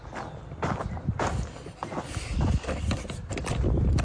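Footsteps of someone walking on bare dirt, a series of irregular scuffing steps.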